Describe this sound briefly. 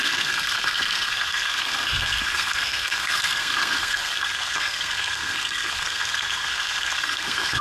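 Small, shallow forest stream trickling over stones, a steady rush of water.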